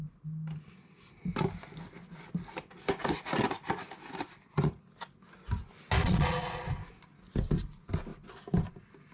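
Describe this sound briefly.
Boxes and packaging being handled: scattered knocks and taps.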